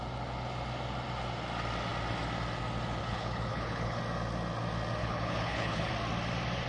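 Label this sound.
tractor engine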